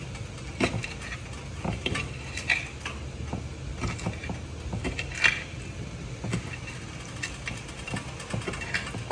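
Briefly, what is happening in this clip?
Knife cutting raw shrimp into bite-sized pieces on a cutting board: irregular sharp taps and knocks of the blade and board, over a steady low hum.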